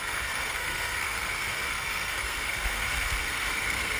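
Steady rush of a mountain stream running over rock slabs into a shallow pool, with a soft low bump about three seconds in.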